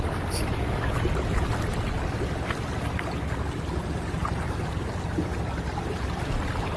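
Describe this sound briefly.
Water splashing and churning from a large crowd of fish thrashing at the surface against a net barrier, a steady watery hiss with scattered small splashes.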